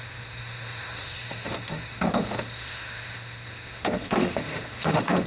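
Handling noise from a paracord-wrapped knife being picked up and shifted on a ribbed plastic liner: a few short knocks and scrapes in two clusters, the later ones louder, over a steady low hum.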